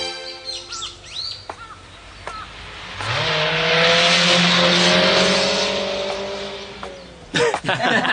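A car passing by in the street, its engine tone and road noise swelling to a peak and then fading over a few seconds. Faint bird chirps come before it, and a burst of dense, busy chirping follows near the end.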